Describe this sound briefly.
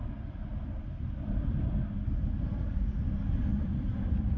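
Wind buffeting the microphone as a loud, uneven low rumble.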